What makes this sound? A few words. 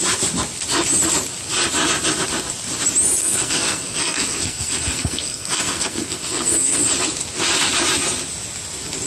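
leaves rubbing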